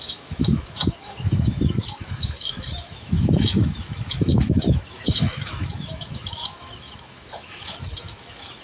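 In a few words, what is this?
rooster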